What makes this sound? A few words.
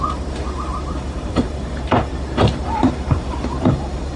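wood trim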